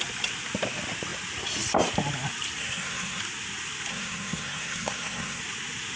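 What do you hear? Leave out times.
Steady rush of a shallow stream running over rocks, with a few sharp clicks and knocks of hard objects against rock.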